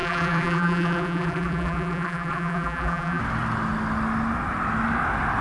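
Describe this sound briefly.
Street traffic: motor vehicles running by.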